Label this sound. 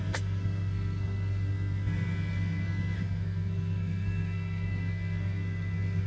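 hum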